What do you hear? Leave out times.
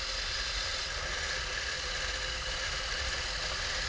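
Motorcycle on the move: a steady rush of wind and road noise over the engine's hum.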